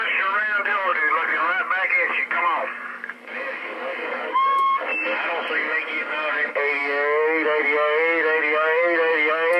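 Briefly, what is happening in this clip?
Stryker CB radio's speaker receiving long-distance skip transmissions: voices come through garbled and narrow-sounding under interference.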